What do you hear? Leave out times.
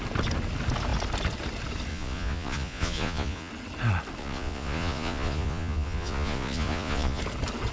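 Mountain bike descending a rough dirt trail at speed: tyres rumbling and crunching over stones, with the frame and chain rattling and knocking over bumps throughout.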